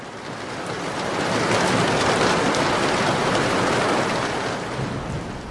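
Steady rushing, hissing noise with faint light ticks in it, swelling up over the first couple of seconds and easing off near the end.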